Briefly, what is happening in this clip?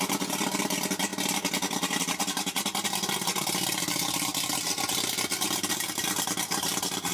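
Suzuki 150 V6 two-stroke outboard motor running at idle on its trailer, just after being cranked.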